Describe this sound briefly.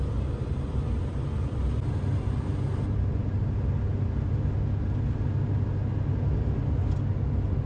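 Heavy truck driving at highway speed, heard from inside the cab: a steady low rumble of engine and tyres.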